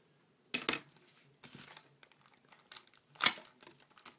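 Packaging crinkling and rustling as it is handled during an unboxing, with a few sharp clicks: a pair about a second in and the loudest about three and a half seconds in.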